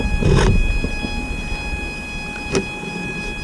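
A few light knocks and taps on an RC floatplane at rest on the water, its electric motor stopped, over a faint steady high whine and a low rumble.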